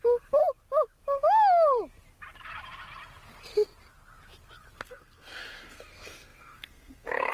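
Wild turkey calling: a quick series of short yelping notes, about three a second, ending in one longer note that falls in pitch about one and a half seconds in. Fainter noises follow, with a short, louder burst of noise near the end.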